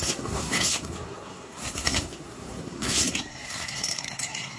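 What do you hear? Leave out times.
Vacuum cleaner running over carpet, with a steady hum and small hard debris crackling and rattling as it is sucked up; the clicks are thickest in the first part and the hum steadier later.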